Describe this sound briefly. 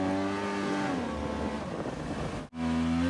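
1100 cc, 120 hp jet-ski engine driving the water-jet drive of a homemade boat under way, its pitch climbing and falling several times as the throttle is opened and eased.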